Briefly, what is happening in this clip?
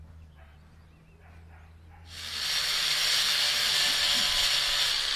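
Corded electric power tool with a high-speed motor.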